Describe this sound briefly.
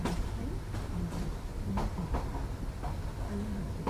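Passenger train running at speed, heard from inside a coach: a steady low rumble with irregular sharp clacks of the wheels and carriage.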